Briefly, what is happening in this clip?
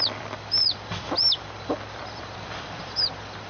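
Baby chick peeping.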